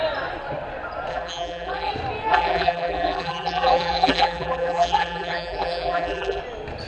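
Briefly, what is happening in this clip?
A basketball bouncing on the gym floor during live play, with the voices of spectators and players echoing in a large gym.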